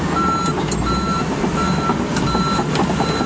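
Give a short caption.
Heavy mining machine's diesel engine running, growing louder.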